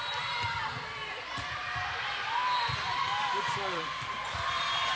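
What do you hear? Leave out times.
Indoor volleyball play: the ball being struck and bouncing, short high sneaker squeaks on the court, and many overlapping voices of players and spectators talking and calling out.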